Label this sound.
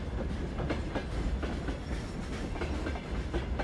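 freight train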